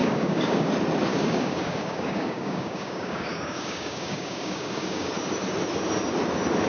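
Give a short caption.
New York City subway train running into the station: a loud steady rumble with the wheels clacking over rail joints.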